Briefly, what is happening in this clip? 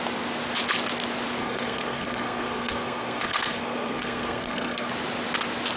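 Budgerigar eating seed.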